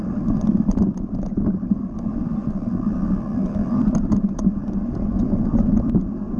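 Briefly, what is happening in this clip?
Mountain bike riding fast down a dirt forest singletrack: a steady low rumble of the tyres on the trail, with frequent sharp rattles and clicks from the bike over bumps.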